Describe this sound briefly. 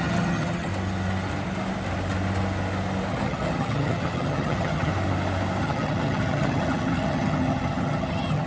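Kubota DC-70Plus combine harvester running steadily while cutting rice: an even, low diesel engine drone with a regular pulse, over the broad rush of its cutting and threshing machinery.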